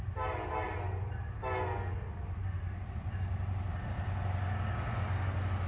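Norfolk Southern freight diesel locomotive's horn sounding twice, a blast of about a second then a short one, over the steady low rumble of the locomotive engines. Wheel and rail noise builds over the second half as the train pulls past close by.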